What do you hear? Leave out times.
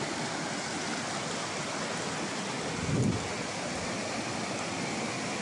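Small waterfall rushing steadily over rocks into a stream.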